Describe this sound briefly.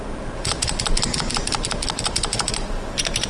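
Mechanical keyboard's stabilized keys (Enter and numpad Enter/plus on Cherry PCB-mounted stabilizers) pressed over and over in quick succession: a sound test comparing the stock stabilizers unlubed and lubed. The clacking comes in three spells.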